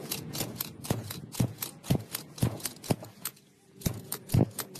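ARES slide hammer's weight striking its stop over and over, pulling the inner axle bearing out of a Dana 44 third member: sharp metallic clanks about twice a second, with a short break a little past the middle.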